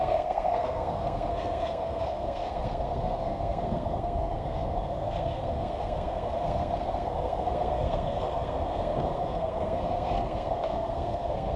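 Skateboard wheels rolling over rough, cracked asphalt: a steady rumble.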